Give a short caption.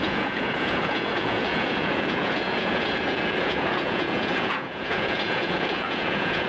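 Freight train of railway tank cars rolling past at speed across a bridge, the wheels clattering over the rail joints in a steady, rapid clickety-clack.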